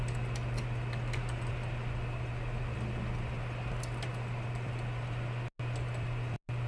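A steady low electrical hum with scattered light clicks, typical of keys being tapped on a computer keyboard. The sound cuts out completely twice, briefly, near the end.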